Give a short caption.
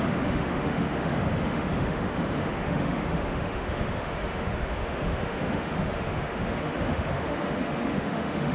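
Steady wind buffeting the microphone, over the continuous wash of ocean surf breaking on rocks.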